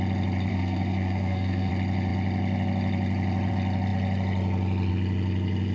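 New dual exhaust of a 1966 Ford Galaxie 500 running a rebuilt 289 Cobra V8 with an aftermarket cam and a Holley carburettor, idling steadily at the tailpipes.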